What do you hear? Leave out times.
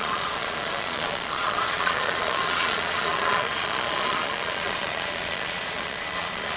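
Fire engine running steadily, its pump feeding the charged hose lines, with an even hiss over the low drone.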